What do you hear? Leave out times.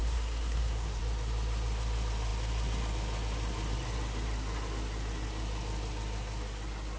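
Supercharged V8 of a 2012 Chevrolet Camaro ZL1 idling steadily with the hood open, heard from the engine bay.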